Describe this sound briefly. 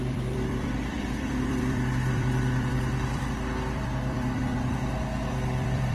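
Commercial lawn mower engine running steadily while mowing.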